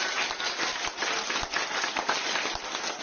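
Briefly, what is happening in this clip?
Audience applauding: a room full of people clapping, starting suddenly and keeping up a dense, even clatter.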